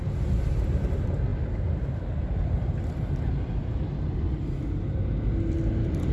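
Car driving along a flooded road, heard from inside the cabin: a steady low rumble of engine and tyres running through standing rainwater.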